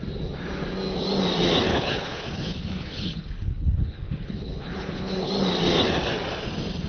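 Radio-controlled short-course truck with a 1717-size 1650kv brushless motor running on grass with cleated wheels. The motor's whine and the tyre noise swell and fade twice as it speeds up and passes.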